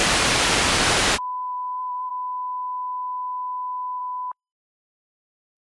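Analog television static: a loud, even hiss of an untuned set. About a second in, it gives way to a steady single-pitch beep, the test-card tone, which runs for about three seconds and cuts off suddenly with a click.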